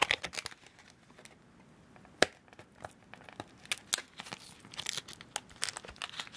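Clear plastic packaging crinkling and crackling in the hands as tape is peeled off it, with scattered sharp clicks.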